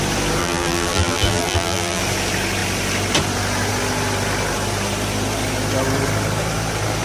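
Steady rush of a waterfall mixed with the chatter of a crowd and a low steady engine hum. Three sharp clicks come close together just after a second in, and one more a little after three seconds.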